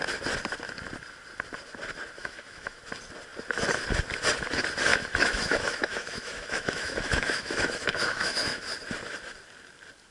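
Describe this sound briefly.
Crackling, rustling handling noise from a Sony action camera worn by a dog, the housing rubbing and knocking against the dog's fur as it moves about.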